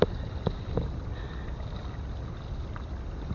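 Wind buffeting the microphone outdoors, a steady low rumble, with a few faint clicks in the first second and one more near the end.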